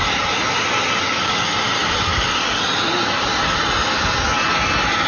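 Hand-held hair dryer running steadily, blowing with an even hiss and a faint steady whine.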